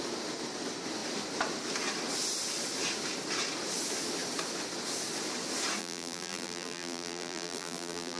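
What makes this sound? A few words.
ladle stirring pot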